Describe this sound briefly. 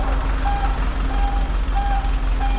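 A crane truck's engine running.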